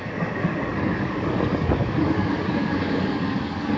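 Passenger train coaches rolling past at speed: a steady rumble of steel wheels on rail, with an irregular clatter over the track joints, as the last coaches go by.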